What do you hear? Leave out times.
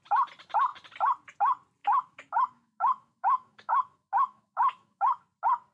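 White-breasted waterhen call.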